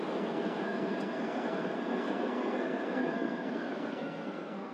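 Motorboat running underway: a steady engine and water noise, with a faint high whine that drops in pitch near the end.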